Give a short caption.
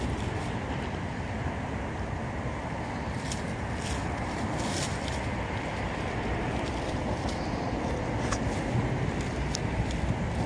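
Steady rumble of passing street traffic.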